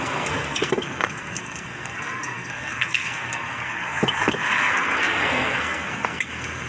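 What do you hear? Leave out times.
A metal spatula clinks and scrapes against a steel wok while fried rice is stir-fried, over a steady sizzling hiss from the hot wok.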